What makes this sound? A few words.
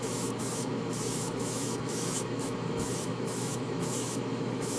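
airbrush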